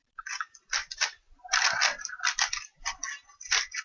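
A 3x3 speedcube being turned rapidly during a solve: the plastic layers make quick, irregular clicking and clacking in bursts of fast turns. The sharpest click comes near the end.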